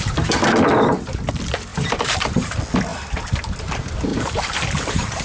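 Noise aboard a small fishing boat at sea. A loud rush comes about half a second in, followed by scattered knocks and clicks over a low rumble.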